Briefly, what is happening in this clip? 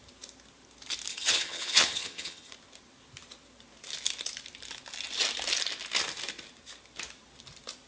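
Foil trading-card packs being torn open and crinkled by hand.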